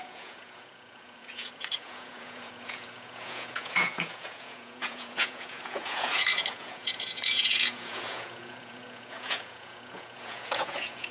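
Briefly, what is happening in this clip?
Metal hand tools and engine parts clinking and knocking together during engine work, in scattered sharp strikes.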